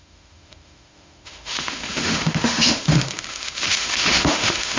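Plastic bubble wrap crinkling and rustling as it is handled and pulled out of a box, starting about one and a half seconds in, with many sharp crackles.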